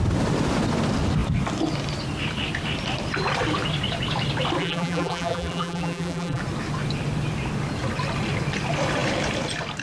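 Lake water trickling and lightly splashing as a carp is released from a wet sling into shallow margin water, with a few small knocks. A low rumble in the first second and a half.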